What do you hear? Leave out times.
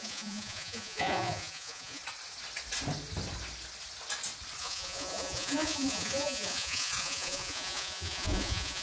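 Eggs frying in oil in a pan, a steady sizzle throughout. Now and then there are sharp knocks and clatters of kitchen utensils.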